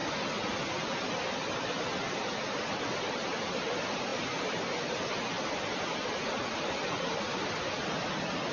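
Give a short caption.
Dettifoss waterfall's heavy torrent plunging into its canyon: a loud, steady, unbroken rushing of water.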